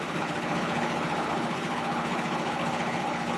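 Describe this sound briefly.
DuroMax XP10000E generator's 16 hp four-stroke engine running steadily, just after starting.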